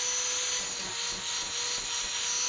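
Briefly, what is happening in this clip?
Electric angle grinder with a flap disc running with a steady whine and hiss as it grinds the steel of an axe head forged from a truck leaf spring.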